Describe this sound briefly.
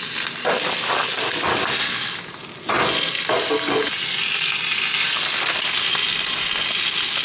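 Food sizzling and frying in a pan on a camp stove, with a spatula now and then scraping and knocking against the pan.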